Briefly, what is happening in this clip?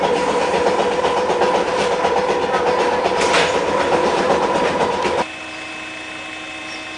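Electric railcar running over jointed track, heard from inside the cab.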